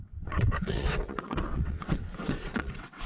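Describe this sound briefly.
Climbing boots scraping and knocking on rough rock and gear rubbing during an abseil, a dense run of scuffs and knocks over a low rumble on the body-worn microphone.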